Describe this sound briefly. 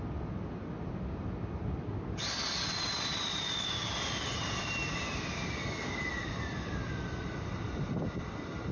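Stationary EF65 electric locomotive humming steadily.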